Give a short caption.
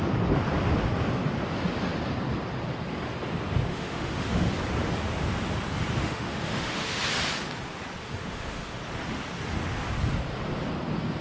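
Wind buffeting the microphone over surf breaking on the shore.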